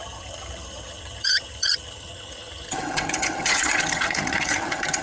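A plastic bag of water crinkling in the hand and water splashing from it into a jar, a dense irregular crackle that starts about three seconds in. Earlier come two short sharp rustles about half a second apart.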